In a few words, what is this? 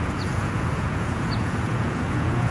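sheep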